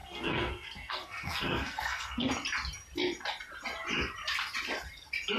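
Pigs nosing and slurping at a shallow puddle of muddy water on a concrete floor: an irregular run of short wet, splashy sounds, with a few grunts mixed in.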